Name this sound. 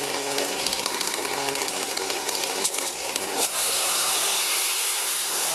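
chainsaw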